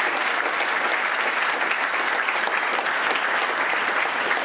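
Live audience applauding, a dense, steady clapping that holds at the same level throughout.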